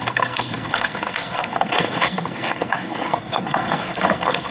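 Irregular light clicks and taps of a screwdriver and fingers working the plastic retaining clips of a car's backup camera housing to pop it free, with a couple of faint high squeaks a little past the middle.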